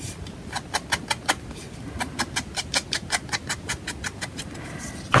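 Mini ink blending tool rapidly dabbing Distress ink onto the edges of paper, a quick, even run of soft taps at about six a second. One louder, short noise near the end.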